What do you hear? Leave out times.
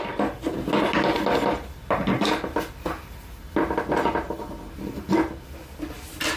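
Homemade wooden frame clamps being handled and set down on a workbench: irregular knocks and clatter of wood on wood and on the bench top, with the rattle of the bolted hinged arms.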